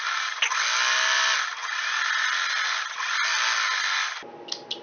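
Singer 401A sewing machine running at a steady speed, stitching a side seam. It eases off briefly about one and a half seconds in and stops about four and a half seconds in.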